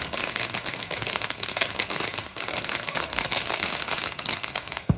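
Ground fountain firework spraying sparks with rapid, dense crackling. One sharper, louder bang comes near the end, then the crackling stops.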